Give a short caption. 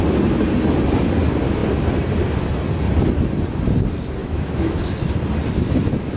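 Covered hopper cars of a freight train rolling past, their steel wheels running on the rails with a steady noise and a few sharp knocks.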